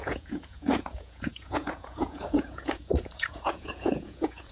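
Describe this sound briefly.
A person chewing and crunching food close to the microphone.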